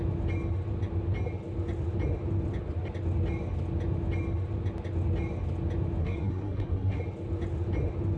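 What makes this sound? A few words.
diesel locomotive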